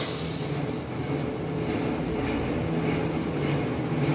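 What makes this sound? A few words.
factory machinery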